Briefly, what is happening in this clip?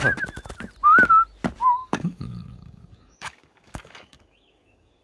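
Several short whistled notes that slide up in pitch, mixed with a few clicks and knocks.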